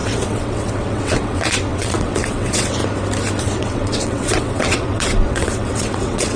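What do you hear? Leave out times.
A deck of tarot cards shuffled by hand: irregular sharp card snaps and slides.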